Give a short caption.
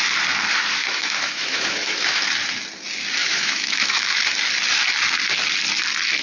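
Crumbled dry soap pieces mixed with cornstarch being squeezed and crushed in the hands: a dry, crisp crunching in several long surges, one per squeeze, with short breaks between them.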